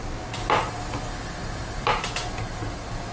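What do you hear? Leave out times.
Scattered light clicks and taps as a Scotty mount is tightened down by hand into the slot of a kayak outrigger arm.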